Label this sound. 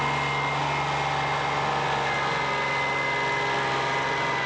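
tractor engine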